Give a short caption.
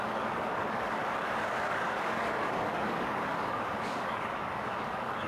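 Road traffic going by: a steady hiss of tyres and engine hum that swells and fades as vehicles pass.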